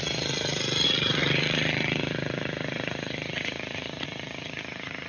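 A motor vehicle's engine running, growing louder to a peak about one and a half seconds in and fading again as it passes, with one sharp knock about four seconds in.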